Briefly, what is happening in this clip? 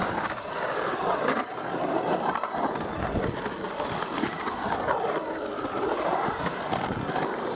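Skateboard wheels rolling on a concrete bowl: a continuous rumbling roll whose pitch rises and falls as the board carves up and down the walls. Sharp clacks of the board and trucks cut through it.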